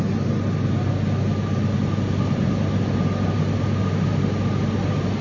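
Cider-works machinery running, with a stainless-steel roller unit processing crushed apple pulp. It gives a steady low hum with a faint high whine above it.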